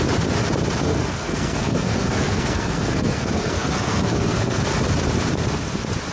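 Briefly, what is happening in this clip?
Golf cart driving through a flooded, muddy cart path: tyres sloshing through water and mud, with wind buffeting the microphone.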